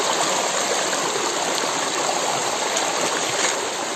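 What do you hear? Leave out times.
Rushing water of a shallow hill stream running steadily, with people diving and splashing in it.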